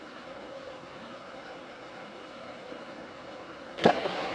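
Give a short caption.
Steady rush of running water, like a mountain stream.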